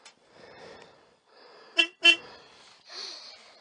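Two short toots of a motorcycle horn, about a third of a second apart, loud against the background.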